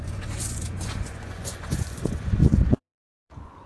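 Car boot floor panel being handled and lowered over the spare wheel well: a loud thump at the start, scraping and handling noise, then a few louder knocks shortly before the sound cuts out for a moment.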